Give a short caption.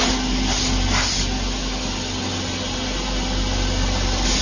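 Compressed air from a hand-held blow gun hissing in about six short bursts, over the steady hum of a CNC router spindle cutting the final contour pass in 6061 aluminium plate.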